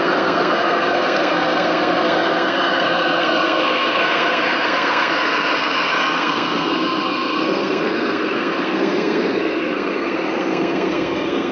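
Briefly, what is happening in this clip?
Engine sound of radio-controlled heavy machine models, a steady idling diesel note.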